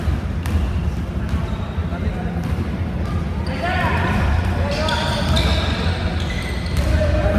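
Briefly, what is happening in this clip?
Basketball game sounds on a hardwood gym floor: the ball bouncing as it is dribbled and passed, with players calling out to each other.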